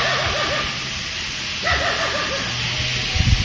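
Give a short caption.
A series of short animal yelps.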